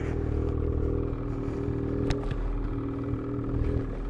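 Ski-Doo 850 two-stroke snowmobile engine idling steadily while the sled sits stuck in deep snow, with one sharp click a little over two seconds in.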